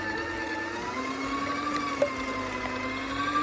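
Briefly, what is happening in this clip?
Мастерица (Masteritsa) kitchen machine's electric meat-grinder motor running under load while grinding meat: a steady whine whose pitch sags several times and recovers. The motor is straining a little under the meat but copes.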